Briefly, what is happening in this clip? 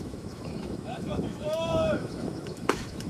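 Distant voices calling out.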